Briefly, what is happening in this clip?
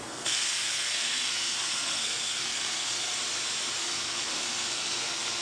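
R62 subway train pulling out of a station.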